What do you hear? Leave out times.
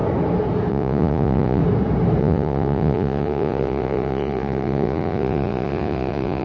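Electric commuter train running past on the rail line.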